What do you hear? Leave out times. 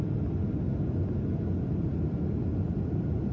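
Steady engine and air noise of a Boeing 777-200ER heard inside the passenger cabin: a constant low rumble with a faint whine above it that drifts slightly in pitch.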